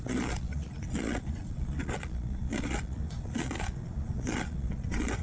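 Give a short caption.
Chewing a mouthful of Buffalo Cheetos corn snacks.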